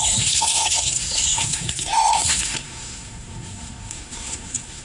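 Water from a garden hose spraying onto a wet husky's coat, a steady hiss with a few short wavering whine-like tones over it. The spray cuts off suddenly about three seconds in, leaving only faint small clicks.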